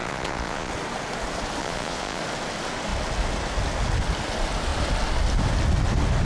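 Shallow river water running over rocks and gravel, a steady rushing. From about two and a half seconds in, wind gusts buffet the microphone with low rumbles that grow louder toward the end.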